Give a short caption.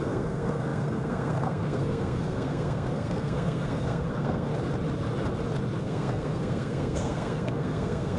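Steady wind rush on the microphone of a handlebar-mounted camera on a bicycle riding fast, with a low steady road hum underneath.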